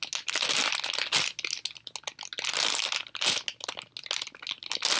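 Clear plastic packaging around a squishy toy crinkling as it is handled close to the microphone, in irregular crackles with a few sharper snaps.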